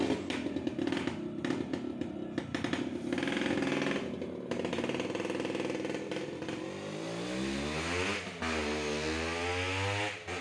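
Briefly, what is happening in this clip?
Yamaha RX 100's 100 cc two-stroke single running loud through a new glass-wool-packed silencer, with revving. Later the bike pulls away: the note rises and falls in pitch.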